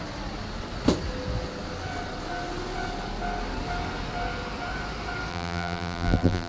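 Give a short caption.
Electric train running past on the rails with a low rumble.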